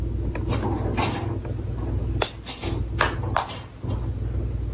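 Small clicks from a 360 camera on a selfie stick being handled and adjusted: faint rustling, then three sharp clicks in the second half, the last the loudest.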